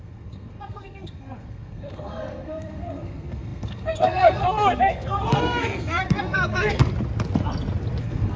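A basketball bouncing on a hard court during play, a few sharp knocks, with players shouting loudly from about halfway through.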